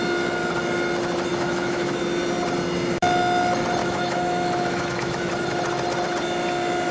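Steady mechanical hum of a hydraulic forging press's electric motor and pump running, with a brief break about three seconds in.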